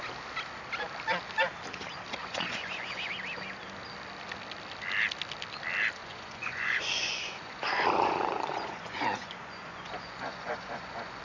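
Mute swans, their cygnets and other waterfowl giving short honking and quacking calls, scattered and irregular, with a brief louder rushing noise about seven and a half seconds in.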